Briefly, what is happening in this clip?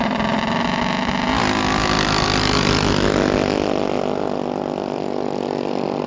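Racing mini bike's 236cc billet-head single-cylinder engine started and revved in several sharp blips.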